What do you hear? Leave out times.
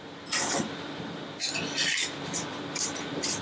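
Metal spoons clinking and scraping against a stainless steel mixing bowl as thick cupcake batter is scooped out and spooned into muffin cups, with irregular clinks and scrapes throughout.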